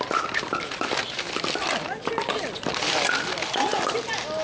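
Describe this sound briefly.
Pickleball paddles hitting the plastic ball during rallies: sharp pops at irregular intervals, over indistinct chatter of players and people around the courts.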